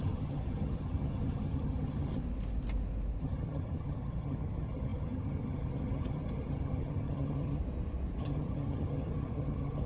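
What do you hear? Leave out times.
A truck's engine and road noise heard inside the cab: a steady low rumble.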